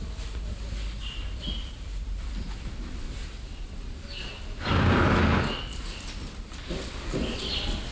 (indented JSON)
{
  "title": "Düsseldorf, Bauernhäuser Weg, Pferdestall",
  "date": "2008-06-16 17:34:00",
  "description": "Pferdehof am Segelflughafen Düsseldorf, Hubbelrath, im Stall, Hundewimmern, Pferdehufe\n- soundmap nrw\nproject: social ambiences/ listen to the people - in & outdoor nearfield recordings",
  "latitude": "51.27",
  "longitude": "6.85",
  "altitude": "110",
  "timezone": "Europe/Berlin"
}